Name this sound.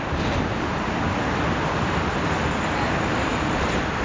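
traffic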